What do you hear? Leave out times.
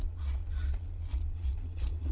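Toothbrush scrubbing the dirt-caked aluminum heat-sink fins of a thermoelectric wine cooler.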